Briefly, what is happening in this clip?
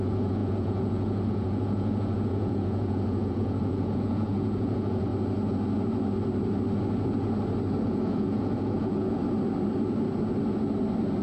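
Diamond DA40's single piston engine and propeller running steadily in flight, a loud, constant drone.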